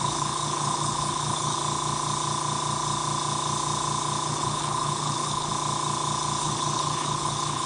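Steady hiss of air from a gravity-feed airbrush with its air held down constantly while it sprays practice lines, over a steady low hum.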